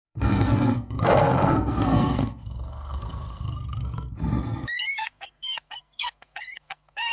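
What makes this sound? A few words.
tiger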